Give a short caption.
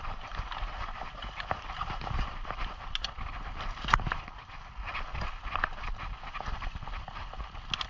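Mountain bike rolling fast over a bumpy dirt trail: tyres crunching on dirt and gravel while the chain and frame rattle with frequent sharp clicks and knocks over the jolts, over a constant low rumble.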